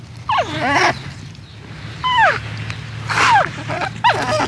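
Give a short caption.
Baby macaque crying.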